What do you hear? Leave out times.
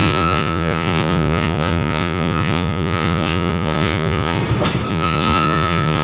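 Freight wagons loaded with steel rails rolling past at close range: a steady rumble and clatter of wheels on track, with brief high wheel squeals now and then.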